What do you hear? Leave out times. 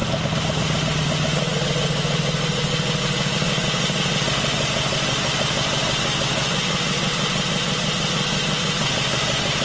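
Mercedes-AMG G63's twin-turbo V8 idling steadily through a Fi EXHAUST Ultra Edition valvetronic cat-back with side-exit tips.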